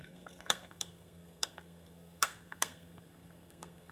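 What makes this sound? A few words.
spoon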